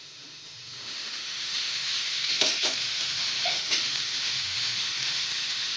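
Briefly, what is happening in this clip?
Boiled macaroni tipped into a hot pan of sausage and onion fried in margarine.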